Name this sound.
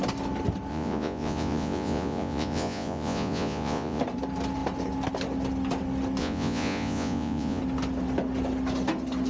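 garbage truck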